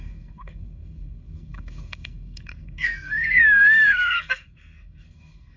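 A five-month-old baby lets out one loud, high-pitched squeal about three seconds in, lasting about a second and a half and wavering in pitch.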